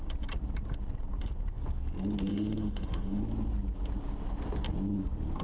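Suzuki 4x4's engine heard from inside the cab, running hard under load with the revs swelling and dropping several times. Short sharp clatters of mud hitting the body and windscreen come through over it.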